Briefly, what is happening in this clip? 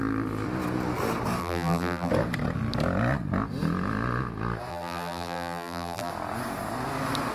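Enduro dirt bike engines revving hard under load as the bikes climb a steep dirt bank, the pitch rising and falling with the throttle.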